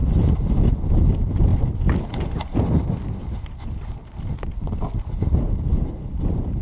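Belgian Malinois galloping with a camera harnessed on its back: wind rumble on the microphone and rhythmic thuds of its running stride jolting the camera, with a few sharp clicks about two seconds in.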